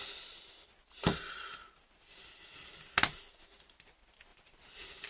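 Small, sharp clicks of a screwdriver tip against a Classic Mini rear brake wheel cylinder as it is worked around the rim to seat the rubber dust boot: three clear clicks a couple of seconds apart, with a few fainter ticks between.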